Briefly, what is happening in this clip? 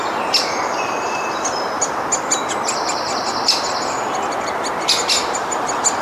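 Great spotted woodpecker nestling begging for food.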